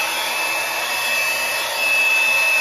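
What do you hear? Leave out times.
Small handheld hair dryer running continuously with a steady high whine over its airflow noise, used to blow wet acrylic paint across a canvas; the level rises and falls slightly as it is moved.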